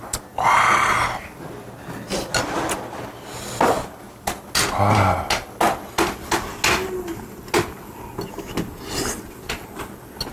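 Eating at the table: sharp clicks of metal chopsticks against the pot and dishes, with short breathy rushes of blowing and slurping over hot food, loudest about a second in and again about five seconds in.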